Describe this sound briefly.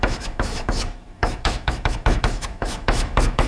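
Chalk tapping and scratching on a blackboard as characters are written.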